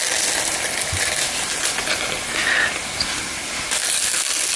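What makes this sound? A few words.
plastic wrap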